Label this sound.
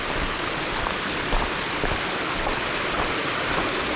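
creek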